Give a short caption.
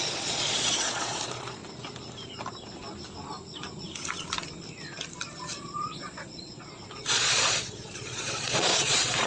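Rustling and crinkling of a woven plastic feed sack handled close up as feed is scooped out by hand.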